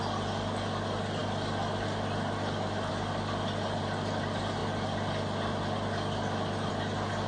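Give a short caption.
Aquarium pump humming steadily: an unchanging low hum with a steady hiss above it.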